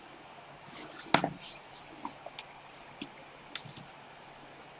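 A few faint, scattered clicks and light handling noises over quiet room tone, the loudest click about one and a half seconds in: someone working at a computer, closing a PowerPoint slideshow.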